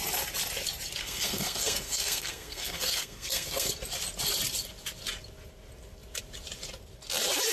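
Fabric of a reflective safety vest rustling as it is pulled on over the head and settled on the shoulders. About seven seconds in there is one short, loud rasp as the vest is fastened at the chest.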